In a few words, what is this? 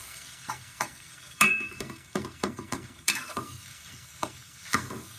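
frying pan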